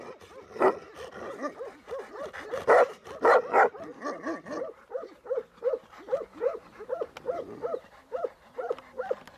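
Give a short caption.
Tibetan Mastiffs barking in repeated bursts of several barks each.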